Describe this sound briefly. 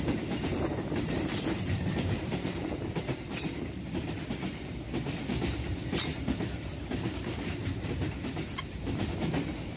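Container freight train's flat wagons rolling past at close range: a steady rumble of wheels on rail, with repeated clacks and clatter.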